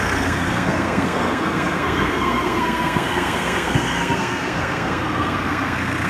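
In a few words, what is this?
train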